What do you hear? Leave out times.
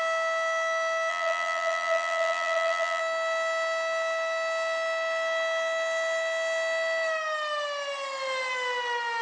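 American Signal Corporation OM-120 omnidirectional warning siren sounding its steady alert tone, unusually high-pitched, which the owner puts down to an old bird's nest blocking the intake.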